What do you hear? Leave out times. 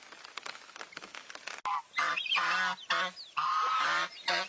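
Farmyard poultry calling.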